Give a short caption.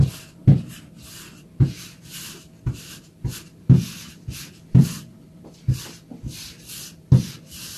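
Kitchen handling sounds.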